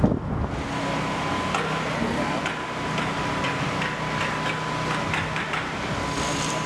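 Construction-site machinery running steadily, with a thin high whine that sets in about a second in and scattered light metallic clicks and clanks.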